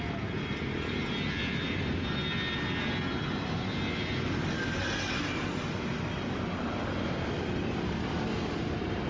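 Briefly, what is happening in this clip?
Rolls-Royce Trent XWB turbofans of an Airbus A350 at take-off power.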